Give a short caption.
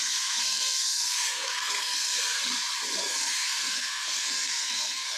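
Water from a salon shampoo-basin hand sprayer spraying steadily through wet hair and splashing into the basin.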